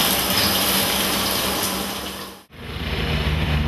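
Microwave oven running with a steady hum and fan hiss, which cuts off abruptly about two and a half seconds in. Road traffic with low engine rumble follows.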